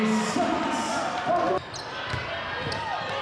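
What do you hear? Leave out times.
Basketball game in a large gym: players' and spectators' voices carry across the hall, with a basketball bouncing on the hardwood floor.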